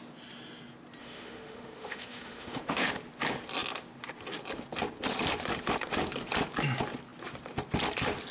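Hand ratchet wrench clicking in irregular runs, with small metal knocks of the socket, as a bolt under the hood is worked loose. It starts about two seconds in, after a quiet start with a faint steady hum.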